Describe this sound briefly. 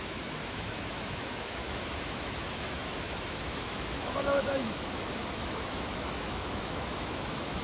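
Steady rush of Fourteen Falls, a wide waterfall of many streams on the Athi River.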